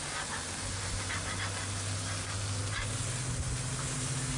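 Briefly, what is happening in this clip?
Smashed 80/20 ground-chuck burger patties sizzling on a hot griddle just after being flipped, a steady frying hiss. A few sharp clicks come through, with a low steady hum underneath.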